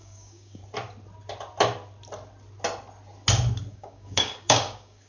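A gas stove burner being switched on and lit: a series of about six sharp clicks and knocks from the knob and burner, the loudest about three and a half seconds in.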